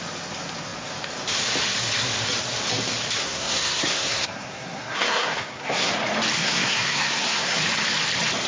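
Kitchen sounds in quick cuts: noodles bubbling in a pot of boiling water, then fried rice being tossed and stirred in a wok with a metal ladle, then tap water gushing into a bucket while hands work something in the water.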